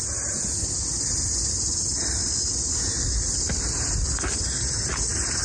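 A steady, high-pitched chorus of insects trilling in the scrub, with a few soft footsteps on the dirt track and steps from about halfway through.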